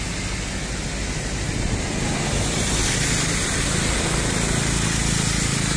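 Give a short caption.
Fast-flowing floodwater rushing steadily, with wind on the microphone.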